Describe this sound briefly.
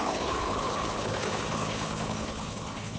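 A steady engine drone from a virtual-reality combat simulation's soundtrack, played over a hall's speakers, fading slowly away.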